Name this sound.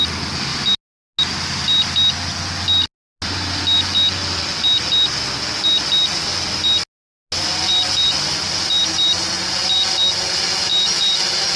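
drone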